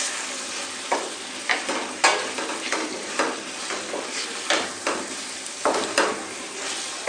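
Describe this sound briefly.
A wooden spatula stirring thick mutton masala in a metal kadai.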